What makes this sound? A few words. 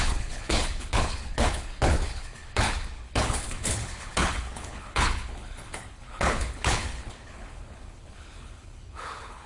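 punching bag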